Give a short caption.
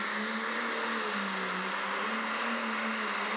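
Turbocharged diesel Pro Stock pulling tractor at full throttle pulling the sled.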